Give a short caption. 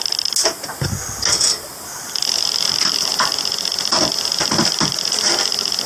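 Small taps and scrapes of a spoon scooping coffee grounds from a metal can into a filter, over a steady high hiss.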